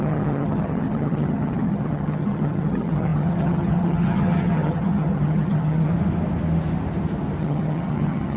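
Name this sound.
car engine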